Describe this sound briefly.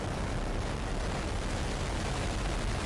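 Loud, steady, heavily distorted noise with a strong bass rumble underneath, unbroken throughout.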